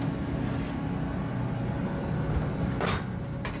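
Commercial convection oven's fan running with a steady low hum while sheet pans of bagels are pulled from its racks. A single sharp knock sounds about three seconds in.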